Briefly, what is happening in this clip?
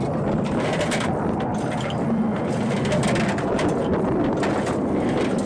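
Ammunition loader for an AV-8B Harrier II's cannon, clattering with many quick metallic clicks and rattles as rounds are fed through it, over a steady mechanical din.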